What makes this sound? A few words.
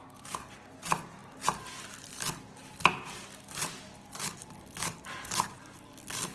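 knife chopping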